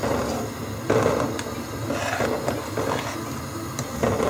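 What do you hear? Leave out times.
A long metal spoon stirring hot milk in a stainless steel pot.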